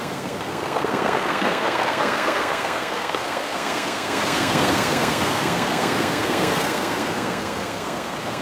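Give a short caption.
Sea surf breaking on a rocky, pebbly shore, the rush of water swelling and falling back several times as waves come in.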